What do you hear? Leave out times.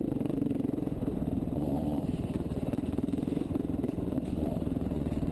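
Dirt bike engine running hard on the trail, its revs rising and falling with the throttle, heard close up from a helmet-mounted camera.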